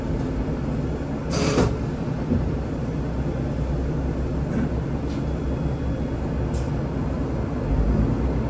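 Diesel railcar's engine running at a standstill, heard from inside the cab, with a brief hiss about a second in. The engine grows louder about seven and a half seconds in as the railcar pulls away.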